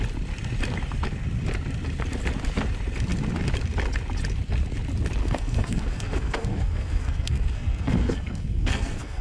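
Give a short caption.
Mountain bike ridden over a rocky dirt singletrack: a steady rush of wind on the camera microphone with tyre noise on dirt and rock, broken by frequent short clicks and knocks as the bike rattles over the rocks.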